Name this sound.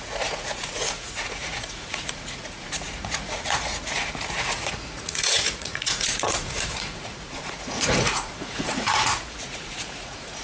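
adhesive tape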